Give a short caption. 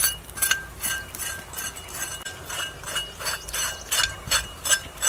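A knife scraping over dried cowhide held at a campfire.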